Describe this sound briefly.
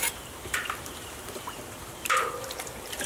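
Chickens clucking in short wavering calls several times, over runs of quick knife scrapes across blackened pork skin in a basin of water.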